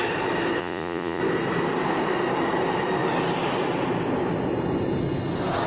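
Steady mechanical running of an automated underground bicycle-parking machine (Giken Eco Cycle) as it carries a bicycle through its shaft, swelling briefly about five and a half seconds in.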